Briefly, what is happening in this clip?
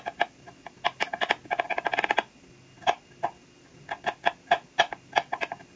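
Kitchen knife chopping garlic on a bamboo cutting board: quick runs of sharp taps of the blade on the wood, broken by short pauses.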